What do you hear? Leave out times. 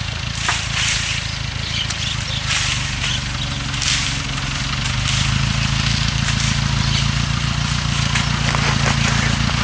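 Small farm tractor engine running as the tractor drives closer, growing steadily louder.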